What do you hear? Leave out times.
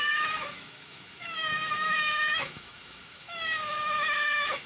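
Domestic cat meowing.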